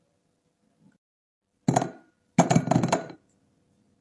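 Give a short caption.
Cherry tomatoes set down on a plate, making short clinks and knocks: about nine brief clatters at irregular intervals, some in quick pairs, with silence between them.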